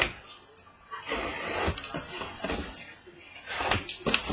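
A large cardboard case being turned and slid across a desk by hand: cardboard scraping and rubbing, starting about a second in, with a few light knocks near the end.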